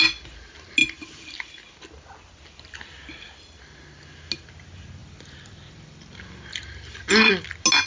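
Eating sounds: a fork clicking and scraping on a plate, with chewing in between. The loudest click comes just after the start. A short voiced sound from the eater and another fork click come near the end.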